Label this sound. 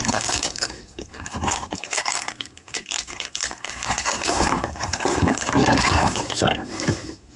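booster pack wrapper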